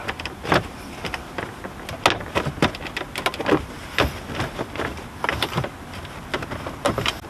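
Plastic center-console trim of a Honda CRX being pulled loose by hand: a string of irregular clicks and knocks, the sharpest about two seconds in.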